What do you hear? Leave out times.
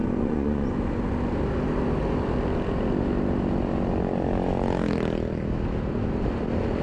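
Motorcycle engine running at steady riding speed, with road and wind rumble.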